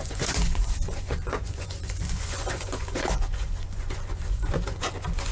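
Scattered rustles and taps as a sealed box of trading cards is handled and opened, over a steady low hum.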